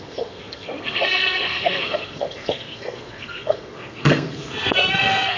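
A farm animal's bleat-like call, heard twice, the first about half a second in and the second near the end. Between them come a knock and a sharp click. Under it all are faint, quick squirts of a buffalo's teat being hand-milked into a steel bucket.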